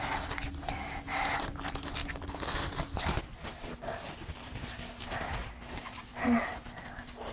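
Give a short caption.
A woman panting and huffing through her mouth against the burn of extremely spicy sauce, with a tissue rustling at her lips.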